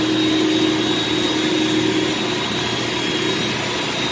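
Truck-mounted carpet-extraction machine pulling vacuum through the hose and wand as the wand head is worked over the carpet: a steady rushing of air with a thin, high, steady whistle and a lower hum.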